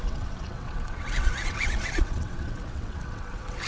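Wind rumbling unevenly on the microphone over water lapping against the side of a small boat on open sea.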